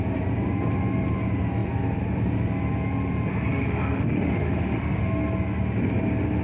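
Steady low drone of a ship's engine, with several held tones and a faint whine that rises and falls. A short thump about halfway through, the loudest moment, and a lighter knock or two near the end.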